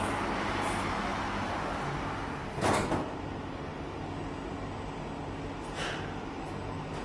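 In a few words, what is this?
elevator door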